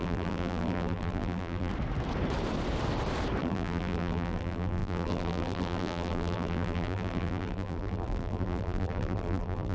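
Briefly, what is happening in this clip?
Wind rushing over the microphone of a camera on a moving car, with low road and tyre noise beneath. The noise changes abruptly a few times.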